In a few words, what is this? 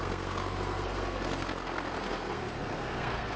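tractor engine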